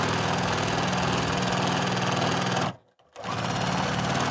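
Juki TL-2010Q straight-stitch sewing machine with a walking foot, stitching steadily at speed. It stops abruptly about three seconds in, then restarts a moment later with a rising motor whine and runs on.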